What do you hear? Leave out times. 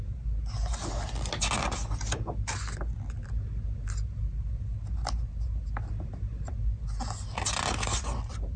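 Pages of a hardcover picture book being handled and turned.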